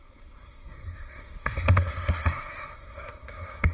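Skis scraping over firm, chopped-up snow on a steep descent, heard close from a camera worn by the skier. Several heavy thumps come about two seconds in and another just before the end.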